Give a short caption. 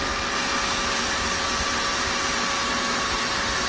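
Makita 4-inch angle grinder running under load with a MaxVac dust shroud and vacuum extraction, grinding out the mortar joints of brickwork for repointing. The sound is a steady high whine over a rough grinding and suction noise.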